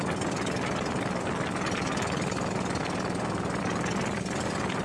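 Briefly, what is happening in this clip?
Motorized outrigger boat's engine running steadily while the boat trolls, with water rushing along the hull.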